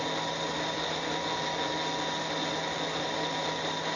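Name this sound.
blender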